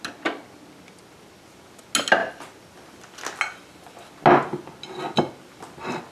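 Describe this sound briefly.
Metal serving spoon clinking and scraping against a ceramic slow-cooker crock and plates as meatballs in sauce are dished up: a string of irregular clinks and knocks.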